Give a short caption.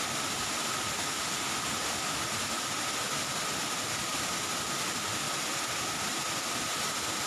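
Waterfall spilling down a rock face into a pool: a steady, unbroken rush of falling water.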